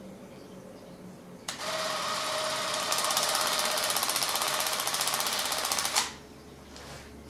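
Canon DS8 movie camera's film transport mechanism running, a fast, even mechanical rattle. It starts about a second in, gets louder a second later, runs for about four seconds and cuts off suddenly. A single click comes near the end.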